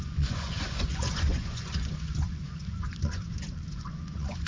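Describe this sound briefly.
Water splashing and sloshing against a boat hull, with scattered small clicks and knocks over a steady low wind rumble on the microphone.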